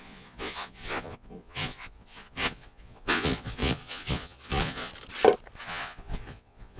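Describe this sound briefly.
Plastic buckets and lids being moved about and rummaged through: irregular rustling and scraping with a few sharper knocks.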